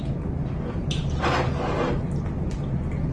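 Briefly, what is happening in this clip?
Eating at a table with bare hands from ceramic plates: fingers scraping and tapping the plates, with scattered clinks of dishes.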